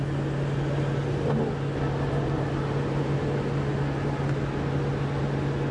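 Steady engine and road noise heard from inside a vehicle's cabin at highway speed, with a constant low drone.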